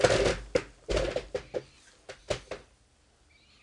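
A run of short knocks and rustles with a few heavy low thuds, irregular, in the first three seconds: handling noise as someone reaches up to the camera.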